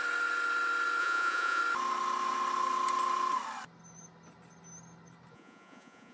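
Wood lathe running with a steady high whine, then switched off about three seconds in, its pitch falling as it winds down to a faint hum.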